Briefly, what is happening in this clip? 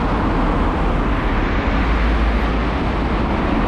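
Road traffic going by, with a steady low rumble.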